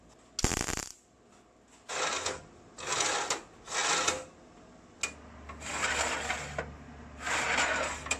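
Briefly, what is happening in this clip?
Wire-feed (MIG) welding arc crackling and sizzling in a string of short bursts, about a dozen separate tack welds with pauses between them.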